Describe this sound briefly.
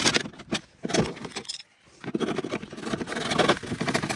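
Flat-blade screwdriver scraping caked dirt and dust off the window glass's guide rail inside a Suzuki Mehran door, in rough strokes broken by short pauses. The rail has gone dry and clogged with dust and mud, which makes the glass stiff to wind up and down.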